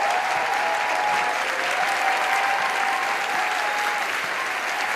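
Audience applauding steadily, with a faint held tone or two underneath.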